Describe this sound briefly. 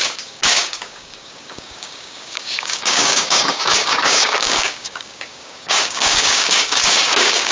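A soft plastic baby-wipes packet being crinkled and crumpled by a baby's hands.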